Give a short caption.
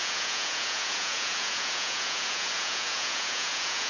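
7-tonne-class kerosene and liquid-oxygen rocket engine, the third-stage engine of the Korean launch vehicle, firing steadily in a hot-fire test: an even, loud hiss of exhaust, more hiss than rumble, that does not change in level.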